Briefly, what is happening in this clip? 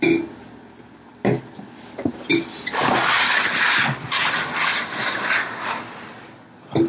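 Handling noises at a table: a few sharp knocks and clicks.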